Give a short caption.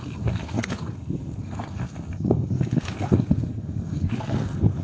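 Water splashing and sloshing in irregular strokes, with wind buffeting the microphone.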